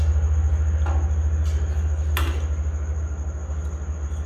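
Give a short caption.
A loud, steady low hum with a fine even pulse, with a few light clicks and knocks over it.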